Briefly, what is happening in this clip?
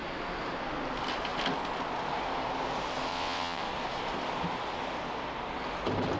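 Volvo ECR235E excavator's diesel engine running steadily through a digging and loading cycle, the pitch and load rising and falling, with a few short knocks of dirt and rock.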